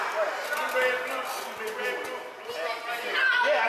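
Mixed voices and chatter in a large gymnasium hall, with one louder voice calling out about three and a half seconds in.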